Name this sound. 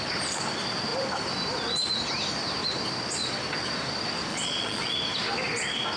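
birds and insects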